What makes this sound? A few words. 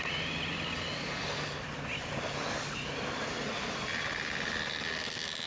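RC car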